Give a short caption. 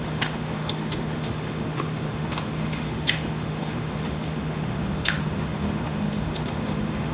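Close-miked chewing and mouth sounds of a person eating pancakes with peach compote and home fries, with scattered small clicks and smacks, over a steady low hum.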